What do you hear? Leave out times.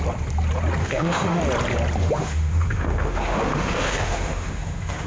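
Irregular rustling, scuffing and knocks from a handheld camera carried by someone walking, with faint murmured voices now and then.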